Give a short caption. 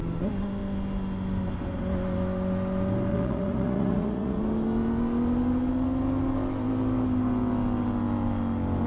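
Kawasaki Ninja ZX-4RR's 399 cc inline-four engine running under way.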